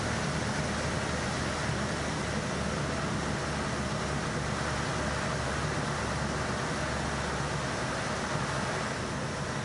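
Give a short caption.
Twin Otter's turboprop engines and propellers during the landing roll-out.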